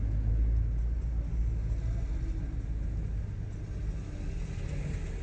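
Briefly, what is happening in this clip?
Car driving along: a steady low rumble of engine and road noise.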